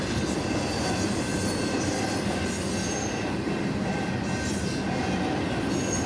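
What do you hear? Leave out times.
Double-stack intermodal well cars of a long freight train rolling past close by: a steady, loud rumble and rattle of steel wheels on rail. Short high wheel squeals come now and then.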